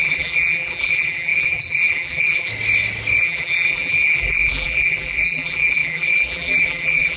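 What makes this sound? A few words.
cricket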